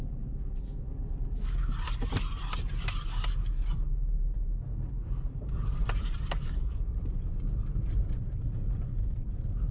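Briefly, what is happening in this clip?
A 2015 Jeep Patriot's four-cylinder engine and tyres heard from inside the cabin as it drives slowly, a steady low rumble. It is running and pulling again after a throttle body replacement cured its limp mode.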